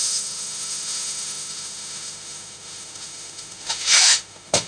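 Whole barley grains poured from a glass jar into a small cup: a grainy rustling hiss that tails off over about three seconds, then a second short pour about four seconds in, and a light click near the end.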